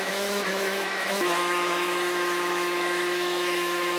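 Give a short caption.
Homgeek mini blender's motor running, blending fruit with rum and juice.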